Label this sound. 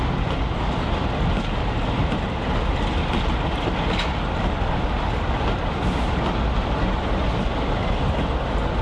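diesel train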